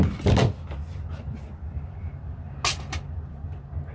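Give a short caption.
Silver craft wire and its coil being handled: a few short clicks and rustles of the wire against the mat.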